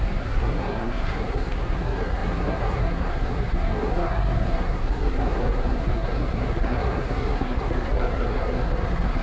Xindian Line (Taipei Metro), Taipei City - Xindian Line
from Taipower Building to Taipei Main Station, Sony PCM D50 + Soundman OKM II
Taipei City, Taiwan